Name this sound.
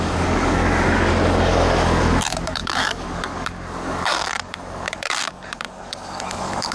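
vehicle, tape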